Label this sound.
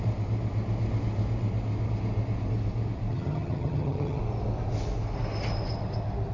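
car engine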